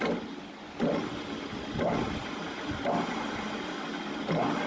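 Grizzly G4003G metal lathe jogged in short bursts: the spindle motor kicks on five times, about once a second, each a sharp start settling into a steady hum as the chuck turns a little.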